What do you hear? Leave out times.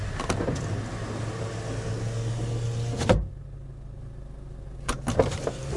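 In-cabin sound of a 2005 Honda Element's freshly replaced K-series four-cylinder engine and tyres as it creeps along slowly: a low, steady rumble, the engine itself running quiet. A few sharp clicks and knocks are heard along the way.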